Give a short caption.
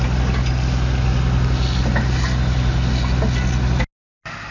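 Fire truck's engine running steadily at a constant speed, powering its pump while a hose sprays water.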